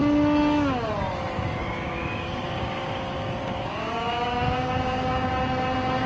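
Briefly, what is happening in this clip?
Twin 70 mm electric ducted fans of a model F/A-18 jet whining as it taxis.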